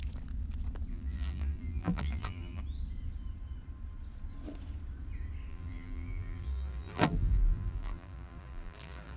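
Steady low rumble with scattered short bird chirps, broken by a sharp knock about two seconds in and a louder thump about seven seconds in.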